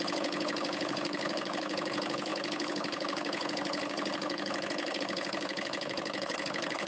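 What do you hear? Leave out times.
NC 81200SN2 double-needle bobbinless netting sewing machine running steadily at speed, stitching a tape border onto netting, with a fast, even stitching rhythm.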